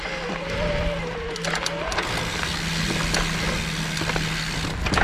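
Electric mountain bike motor whining under load on a climb: a whine that wavers up and down in pitch, fading a couple of seconds in, over a steady low hum, with scattered clicks of the tyres on rock. A loud thump comes near the end.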